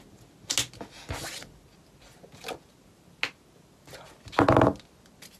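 Knuckles cracking: a quick run of several loud pops about four and a half seconds in, after a few fainter clicks.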